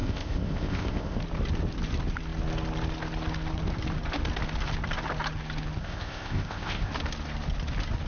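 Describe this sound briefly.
Orbea Oiz mountain bike descending rough dirt singletrack, heard from a camera mounted on the bike: wind buffeting the microphone, and the bike clattering and knocking over rocks and ruts.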